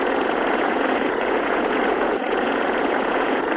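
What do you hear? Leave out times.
A steady, even rushing noise with no tone, beat or voice in it.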